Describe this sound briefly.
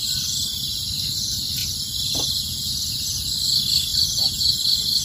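Insects chirping.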